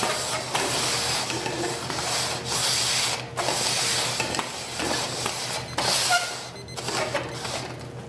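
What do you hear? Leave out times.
Red plastic party cups, upside down, being slid quickly back and forth across a wooden tabletop.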